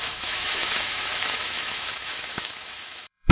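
A sizzling hiss, loudest at first and slowly fading, cut off abruptly just before the end.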